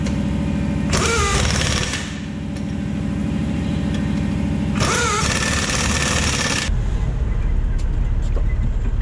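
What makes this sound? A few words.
impact wrench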